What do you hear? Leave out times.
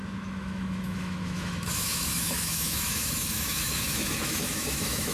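TasRail diesel-electric freight locomotives approach with a steady engine note that climbs slightly.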